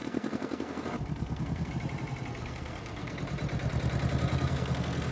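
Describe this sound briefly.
Fiat 215 tractor's 1135 cc two-cylinder prechamber diesel running steadily as the tractor is driven.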